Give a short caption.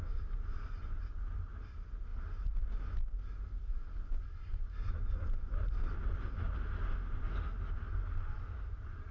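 Wind buffeting the microphone of a body-mounted action camera: a heavy, gusting low rumble under a steady higher hiss, with a few short knocks.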